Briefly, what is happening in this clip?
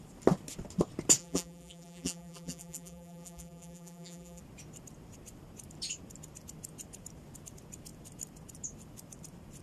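Scissors snipping through a dog's thick coat in quick runs of small clicks.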